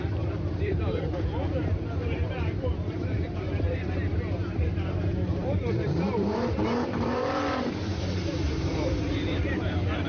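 A car engine rises in pitch from about five and a half seconds in, holds briefly, then falls away, over a steady low engine hum. Voices and chatter continue throughout.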